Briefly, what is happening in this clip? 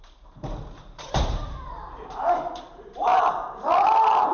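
Kendo sparring: drawn-out kiai shouts from several players, again and again, with sharp thumps of stamping feet (fumikomi) on the wooden floor and clacks of bamboo shinai striking armour, echoing in a large hall.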